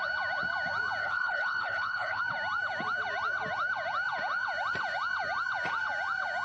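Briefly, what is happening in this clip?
Several emergency-vehicle sirens wailing at once: many overlapping sweeps falling in pitch, layered over a steady high tone, loud and unbroken.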